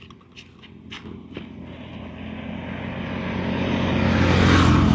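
A motor vehicle passing close by on the road, its engine and tyres growing steadily louder to a peak near the end and then starting to fade. A few light clicks come in the first second or so.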